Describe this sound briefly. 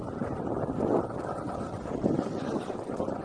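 Longboard wheels rolling on an asphalt path: a steady rumble with a few faint clacks.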